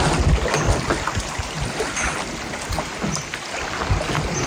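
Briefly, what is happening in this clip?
Small lake waves lapping against the rocks of the shore, with faint splashes, and wind gusting over the microphone.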